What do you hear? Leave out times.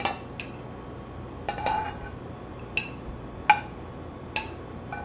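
Metal tongs and a frying pan clinking against each other and against a ceramic plate as cooked chicken strips are lifted off: about a dozen light, irregular clicks and taps, each ringing briefly.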